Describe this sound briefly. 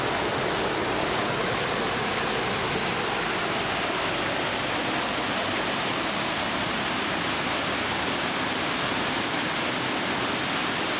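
Loud, steady rush of water, a continuous even hiss with no change over the whole stretch.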